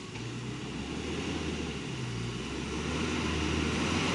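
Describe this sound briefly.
A heavily loaded light truck's engine running under load as it drives through mud, its low rumble growing steadily louder as the truck comes closer.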